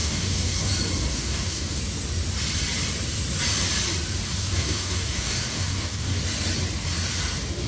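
Cars of a long CSX freight train rolling past steadily just below: a constant low rumble with a hiss over it, a little louder about three and a half seconds in.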